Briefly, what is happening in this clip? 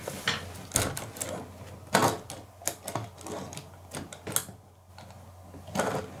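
A plastic K'nex car being handled and rolled on a wooden tabletop: irregular plastic clicks, rattles and light knocks of the wheels and parts against the wood, coming in several short clusters.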